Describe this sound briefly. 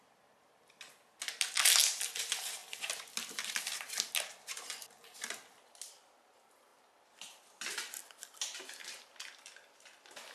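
Plastic snack bag crinkling as it is handled, in four separate bouts of rustling with quiet gaps between them.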